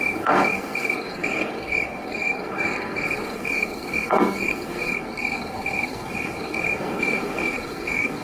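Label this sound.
cricket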